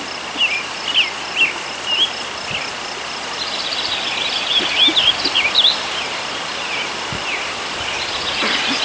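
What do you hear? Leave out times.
Outdoor summer ambience: birds chirping in a steady stream of short, quick notes over a constant high insect trill.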